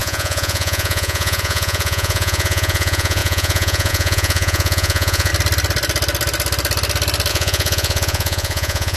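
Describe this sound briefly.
Honda Vario 125 scooter's single-cylinder engine running after being started.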